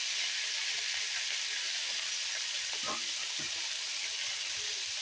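Freshly washed, chopped red amaranth leaves sizzling steadily in a little hot oil in a kadai, the water on the leaves hissing off as they fry.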